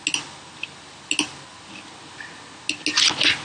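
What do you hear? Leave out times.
Computer mouse clicking.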